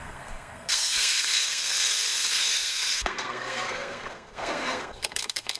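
Steel fabrication: a loud, even hiss lasts about two seconds and cuts off abruptly. Near the end comes the dense, fast crackle of a MIG welder laying a bead on a steel I-beam brace.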